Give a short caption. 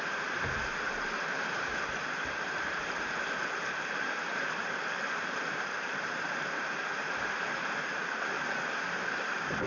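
Steady rushing of river rapids on a river running high, with a few short knocks and thumps.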